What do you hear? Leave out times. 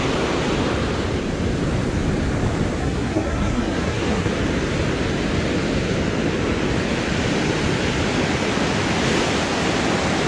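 Surf breaking and washing up the sand in a continuous rush, swelling a little now and then.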